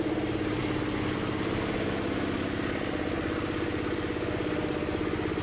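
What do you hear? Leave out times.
Small stationary engine running steadily with a rapid even beat, driving a machine that feeds strands of fish feed down a chute into the water.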